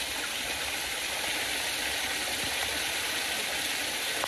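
Steady rushing of running water as a small stream pours down into a flooded earth den. A single sharp tick comes near the end.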